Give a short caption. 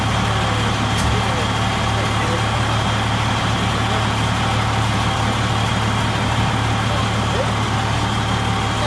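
Fire engine's diesel engine running with a steady low drone that holds an even pitch and level.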